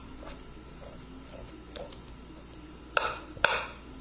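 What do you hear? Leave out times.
A metal spoon stirring butter into hot mashed potatoes in a glass baking dish. Soft, mushy scraping is broken by a handful of sharp clinks of the spoon against the glass.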